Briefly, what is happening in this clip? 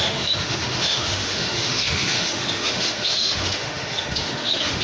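Zebra finches calling constantly with short, high chirps, with their wings fluttering as they fly about the cage.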